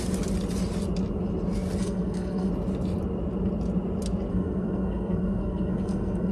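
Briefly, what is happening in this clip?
Steady low hum of a parked car's interior, with faint chewing and a few small clicks as a roast beef sandwich is eaten.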